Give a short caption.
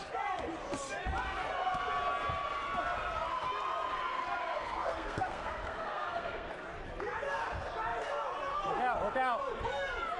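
Gloved punches landing in a boxing exchange: a dozen or so sharp smacks at irregular intervals, most of them in the first part. Underneath runs the steady shouting and calling of the ringside crowd.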